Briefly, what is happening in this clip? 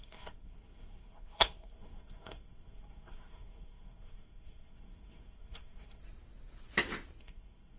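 Hands working a magnetic stamp press.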